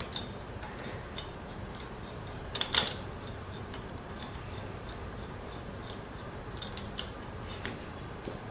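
Light metal clicks and clinks of bolts and washers being handled and fitted against a steel brake bracket and spindle, a quick cluster at the start, the loudest clink about two and a half seconds in, then a few scattered light ticks.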